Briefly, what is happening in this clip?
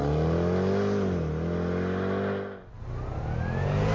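Jaguar F-Pace SVR's 5.0-litre supercharged V8 revving through its quad-tip sports exhaust.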